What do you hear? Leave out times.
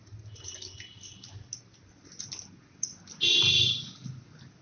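A hand squishing and kneading ripe wood apple (bael) pulp in water on a paper plate: scattered wet squelches, splashes and drips.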